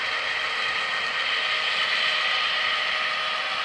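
HO-scale model freight train rolling along the track: a steady mechanical whir and clatter of the cars' metal wheels on the rails and the locomotives' drive gears.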